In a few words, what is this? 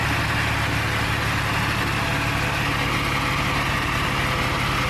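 car engine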